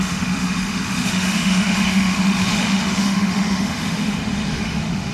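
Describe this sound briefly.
Cessna CitationJet CJ3's twin Williams FJ44 turbofans running at taxi power, a steady jet whine with several high tones over a low hum.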